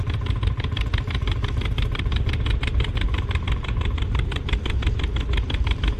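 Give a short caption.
Old two-cylinder John Deere tractor engine pulling a two-furrow plough, running steadily under load with an even, rapid exhaust beat.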